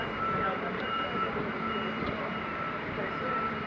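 Steady mechanical drone of harbour machinery, with a faint high beep that repeats on and off.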